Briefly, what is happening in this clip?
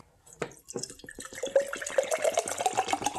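A drink poured into a glass, its pitch rising as the glass fills.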